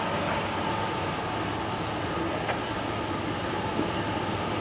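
Freight train not yet in sight: a steady rumble and rail noise with a faint, steady ringing tone, and one sharp click a little past the middle.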